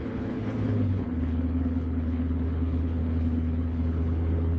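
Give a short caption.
2000 Mazda Miata's four-cylinder engine running steadily through an Enthuza XR axle-back exhaust, a Magnaflow straight-through muffler on 2.5-inch piping, heard from inside the car while driving.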